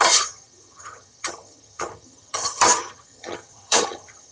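Steel ladle scraping and knocking against a stainless steel pan while stirring and roasting lumps in a little oil, in about eight irregular strokes, roughly two a second.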